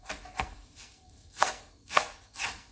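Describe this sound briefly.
Chef's knife chopping a folded bundle of callaloo leaves on a wooden cutting board, each stroke a sharp knock on the board.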